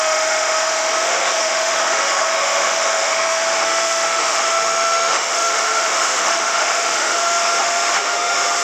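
Small motorboat's engine running steadily at a raised cruising throttle, a continuous whine over the rush of water and wind as the hull runs at speed.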